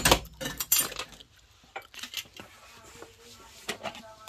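Plastic instant-noodle cup and its snap-on lid clattering and clicking as it is handled over the sink to drain off the hot water. The clatter is loudest in the first second, then gives way to a few lighter clicks.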